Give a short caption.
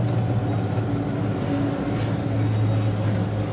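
Benchtop drill press running with a steady low motor hum while its bit bores tuner-post holes through a guitar headstock.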